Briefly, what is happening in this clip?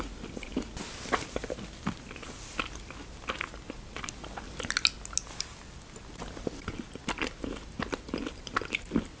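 Close-miked chewing and crunching of chocolate balls, a stream of irregular short crunches.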